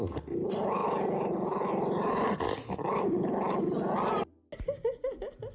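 A small dog growling continuously with its head in its food bowl, a loud, rough growl that swells and eases, then cuts off abruptly about four seconds in.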